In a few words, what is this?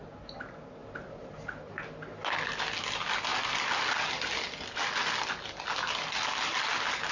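plastic bag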